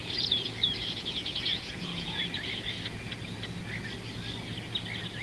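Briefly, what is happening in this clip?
Chorus of many small birds chirping and twittering without a break.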